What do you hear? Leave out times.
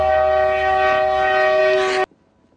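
Locomotive horn sounding a long held chord of several notes over the low rumble of the train, with a rushing noise that builds as the train bursts through a deep snowdrift.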